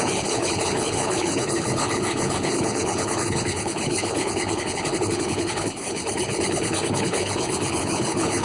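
A rag wet with methylated spirits rubbed back and forth over the wooden body of an Elvicta 530 spirit level, a continuous scrubbing in quick strokes that lifts greasy, sticky grime off the timber.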